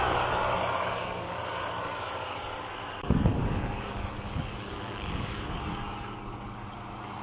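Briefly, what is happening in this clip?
Engine and propeller of a powered paraglider quad flying low past.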